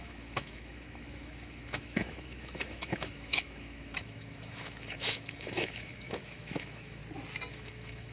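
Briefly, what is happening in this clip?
Steel digging spade chopping into dry, stony soil: scattered sharp knocks and scrapes.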